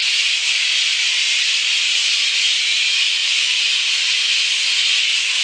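Hundreds of bats, a flying-fox colony roosting in the tree canopy, calling all together as a dense, steady, high-pitched chorus without a break.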